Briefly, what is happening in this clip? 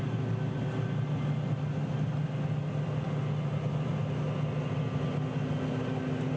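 Combine harvester cutting wheat, heard from inside its cab.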